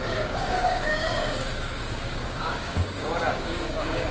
汐止區, New Taipei City - Traditional markets
Xizhi District, New Taipei City, Taiwan